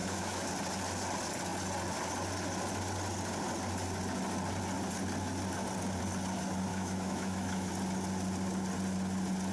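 Kubota DC60 rice combine harvester's diesel engine and machinery running steadily as it cuts and threshes standing rice: a steady, even drone.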